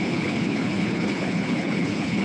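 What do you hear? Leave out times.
Automatic car wash running, heard from inside a car: a steady rush of water spray and spinning cloth brushes over a constant machine hum, with a thin steady high whine.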